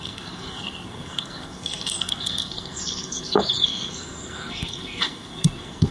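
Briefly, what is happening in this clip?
Marble pestle pounding in a marble mortar.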